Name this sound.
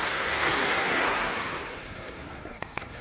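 ocean waves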